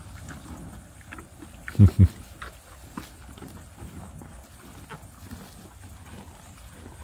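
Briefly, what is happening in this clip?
Cattle chewing and crunching on sweet potatoes and vines.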